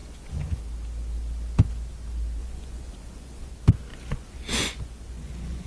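Two sharp computer-mouse clicks about two seconds apart, then a short breathy hiss about four and a half seconds in, over a low steady hum.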